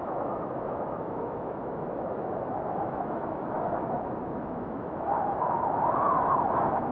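Wind rushing steadily, rising in a gust about five seconds in and easing toward the end.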